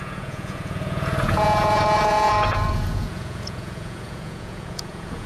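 A small motorcycle passes close by the car, its sound swelling and fading over about two seconds. A steady tone holds for about a second at its loudest. The car's own engine drones low underneath.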